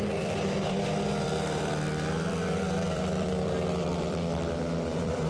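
Speedway motorcycles racing around the track, their single-cylinder engines running loud and steady.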